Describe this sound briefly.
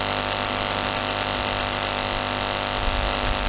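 Steady hiss and electrical mains hum from the recording microphone.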